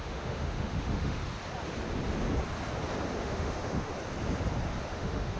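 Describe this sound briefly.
Whitewater rapids of the Indus river rushing and churning loudly and steadily around an inflatable raft, with wind buffeting the microphone.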